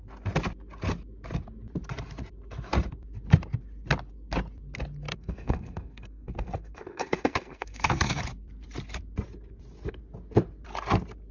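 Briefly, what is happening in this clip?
A string of light clicks, taps and plastic knocks as bottles, snack packs and clear acrylic containers are set down and slid into fridge bins.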